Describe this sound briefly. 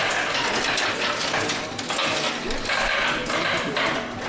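Coins clinking and clattering against one another in a coin pusher machine: a steady run of irregular light metallic clicks.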